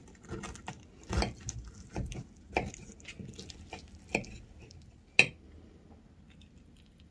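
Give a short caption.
Knife and fork cutting through a piece of baklava on a porcelain plate: irregular crackling of the flaky pastry layers, still crisp with the syrup not fully soaked in, mixed with clinks of metal on the plate.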